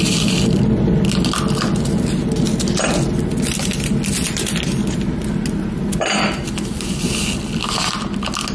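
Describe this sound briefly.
Plastic sachets crinkling and tearing open by hand beside a ceramic cup.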